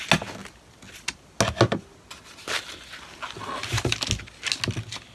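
Craft materials being handled on a desk: several sharp taps and knocks, with paper rustling in between.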